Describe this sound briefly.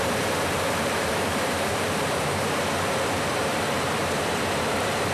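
Jet engine and airflow noise inside a jet's cockpit: a steady, loud rushing hiss with faint, steady high whines riding on it.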